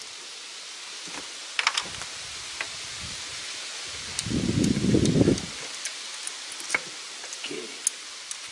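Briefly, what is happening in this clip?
Hand work in a car's engine bay while a bolt is undone: rustling of a gloved hand among hoses and parts, and scattered light clicks of metal on metal. Irregular low rumbling bursts come and go.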